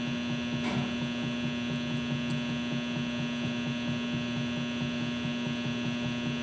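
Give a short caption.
Battery charger humming steadily at full output, a low electrical hum with a dense stack of overtones above it.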